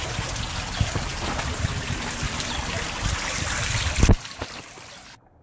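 Water from a tiered fountain splashing and trickling steadily into its basins. About four seconds in there is one sharp, loud knock, after which the splashing drops away to near silence.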